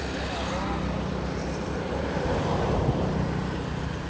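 Sumitomo SH130 excavator's diesel engine running steadily while the machine works. The sound grows louder about halfway through, then eases off.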